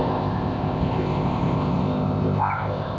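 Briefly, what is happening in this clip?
Motorcycle engine passing on the road amid steady traffic noise.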